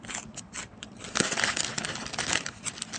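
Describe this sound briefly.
Crisp chicharon baboy (fried pork rinds) being bitten and chewed close to the microphone: loud, irregular crunching in clusters, with the crinkle of the clear plastic bag as a hand reaches in for more.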